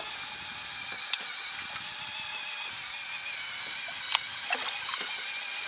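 Sea water lapping steadily around a small inflatable boat, with two sharp clicks about one and four seconds in and a few lighter ticks just after the second.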